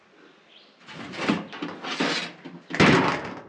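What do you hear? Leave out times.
Wooden board scraping and sliding as it is dragged back out of a door opening where it fits too tight.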